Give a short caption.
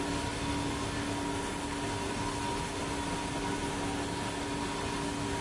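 CNC plasma cutting torch cutting through steel plate: a steady, loud hiss with a constant low hum and a higher whine held underneath.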